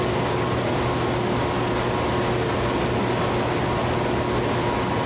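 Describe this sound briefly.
Steady machine-room noise of a small hydroelectric plant's turbine-generator set running: a constant low hum and a few steady higher tones over an even rushing noise.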